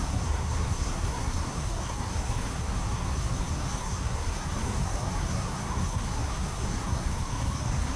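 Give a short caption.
Steady evening insect chorus, a constant high trill, over a low steady rumble.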